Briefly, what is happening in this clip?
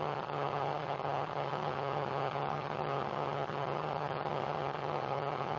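Single-engine light aircraft's piston engine and propeller running steadily in level cruise: a constant, unchanging hum with no rise or fall in pitch.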